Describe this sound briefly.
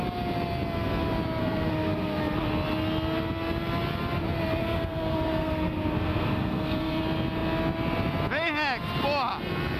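Yamaha FZ6 inline-four engine accelerating hard through the gears, its pitch rising and falling several times.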